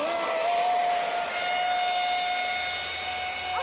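Traxxas Spartan RC boat running fast: the steady high whine of its Leopard brushless motor, which climbs in pitch over the first second as the boat speeds up and then holds, over a steady hiss.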